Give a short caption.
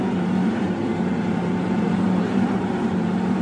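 Underground coal-cutting machine running, a loud, steady drone held at one low pitch with a faint higher tone above it.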